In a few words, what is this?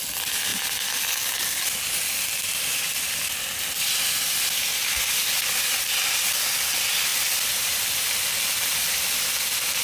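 frying meat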